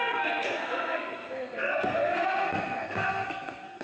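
A basketball bouncing on a gym floor, a few sharp bounces, with voices calling out during play.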